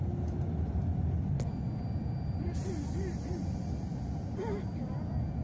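Steady low rumble of a moving vehicle heard from inside, with a hiss that lasts about two seconds in the middle and faint voices in the background.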